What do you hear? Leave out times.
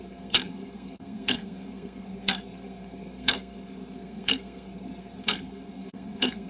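Countdown timer ticking.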